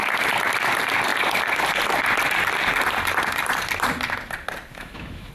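Audience applauding, a dense clatter of many hands clapping that dies away about three and a half to four and a half seconds in.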